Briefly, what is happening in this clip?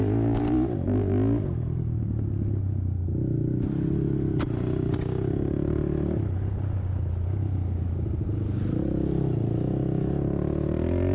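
450cc single-cylinder four-stroke race ATV engine revving hard, its pitch repeatedly rising and falling with the throttle as the quad is ridden over rough dirt trail.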